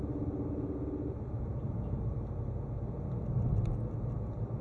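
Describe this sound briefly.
Car cabin noise picked up by a dashcam: a steady low rumble of engine and tyres as the car drives along and gathers speed.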